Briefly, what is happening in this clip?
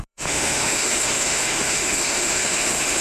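A couple of sharp pops from a wood cooking fire.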